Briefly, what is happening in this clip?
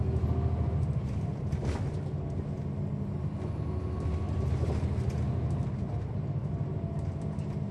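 Caterpillar C13 ACERT diesel of a 2009 NABI 40-SFW transit bus, with its ZF Ecomat 6-speed automatic, heard from on board as the bus pulls away and cruises: a deep, strong engine note that swells and eases several times. Its pitch climbs and drops back repeatedly as the transmission shifts, with occasional sharp knocks and rattles from the bus body.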